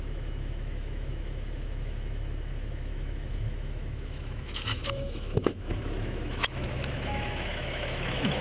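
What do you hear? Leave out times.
Heavy plow truck's engine idling steadily.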